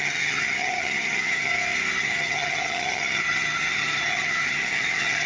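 Jikov 1453 single-cylinder four-stroke engine of a two-wheel walking tractor running steadily under load, pulling a tined cultivator and crumbler roller through the soil.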